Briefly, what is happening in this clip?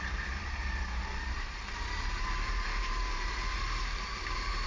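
Go-kart motor running hard on track, heard from on board, its pitch rising and falling as the kart speeds up and slows through the corners, over a steady low rumble.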